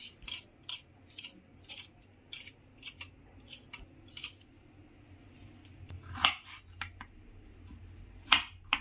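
Fresh ginger root being scraped and peeled by hand: a string of short, dry scraping strokes, about two a second. In the last few seconds a few louder strokes come as a knife starts cutting the ginger on a wooden chopping board.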